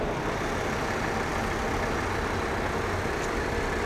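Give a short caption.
Steady engine drone with a faint humming tone, the machinery of the large cruise ship and its escorting tugboat as they move along the river.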